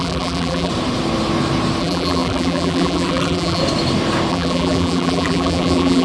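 Steady background rumble with a faint, even hum and no distinct events.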